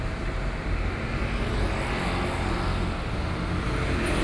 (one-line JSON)
{"title": "Taoyuan - Traffic noise", "date": "2013-09-11 07:51:00", "description": "In front of a convenience store, Sony PCM D50 + Soundman OKM II", "latitude": "24.99", "longitude": "121.32", "altitude": "106", "timezone": "Asia/Taipei"}